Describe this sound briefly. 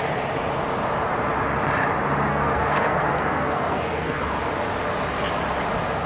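Steady rushing noise of distant engines passing, with slow sweeping rises and falls in pitch.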